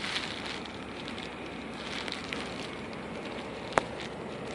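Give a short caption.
Crackling, rustling footsteps on dry orchard ground.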